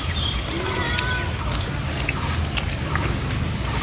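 Close chewing and lip-smacking of a person eating a mouthful of rice and chicken by hand, with scattered small wet clicks throughout.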